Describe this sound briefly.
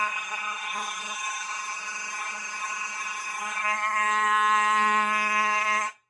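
Simplex 4903-9219 mechanical fire alarm horn sounding continuously with a steady, very loud, buzzing hum.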